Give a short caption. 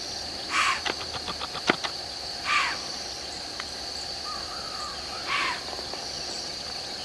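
A steady high-pitched insect drone.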